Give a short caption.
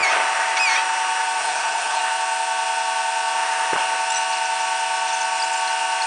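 A steady whine made of several held tones, with a few brief scuffs or rustles over it and some short wavering whistles.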